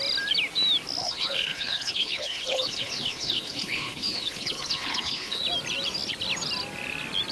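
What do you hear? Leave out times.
Several songbirds singing at once: dense, rapid high chirps and trills, with one bird repeating a short whistled note over and over.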